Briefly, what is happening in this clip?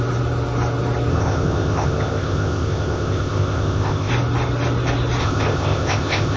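Small paintbrush stroking and dabbing acrylic paint onto a canvas.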